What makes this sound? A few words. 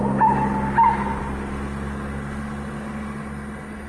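animal call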